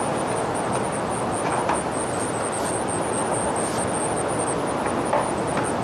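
Insects chirping in a rapid, steady, high-pitched pulse over quiet outdoor background, with a few faint knocks and one sharp click about two-thirds of the way through from handling the leather bellows on its wooden stand.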